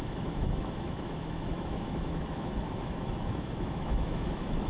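Mitsubishi Pajero engine running at low speed, a rough low rumble heard close up through the hood, with wind buffeting the microphone. The rumble grows louder about four seconds in.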